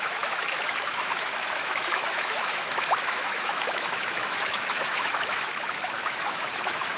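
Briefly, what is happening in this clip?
Water pouring from a sheet-waterfall spout into a koi pond, a steady splashing rush.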